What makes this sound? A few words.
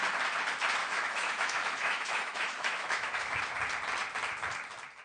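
audience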